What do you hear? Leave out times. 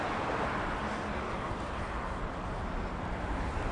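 Steady road traffic from a busy multi-lane road alongside, heard from a moving bicycle.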